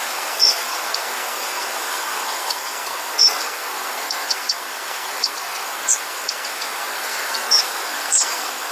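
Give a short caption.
Hummingbirds chipping: dozens of short, high chips scattered irregularly, some with a quick downward slur, over a steady background hiss.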